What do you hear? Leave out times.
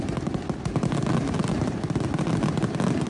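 Daylight fireworks barrage: a dense, almost unbroken run of rapid bangs from aerial shells bursting in quick succession, with only a few brief lulls.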